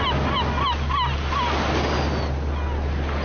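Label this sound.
animal call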